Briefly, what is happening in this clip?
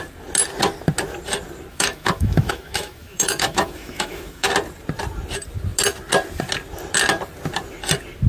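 Irregular metallic clicks and taps of an adjustable wrench working a fuel-line fitting on a stopped Petter diesel engine, with short pauses between bursts.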